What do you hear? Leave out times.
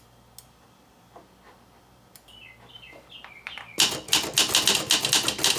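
1950s Olympia manual typewriter typed on fast.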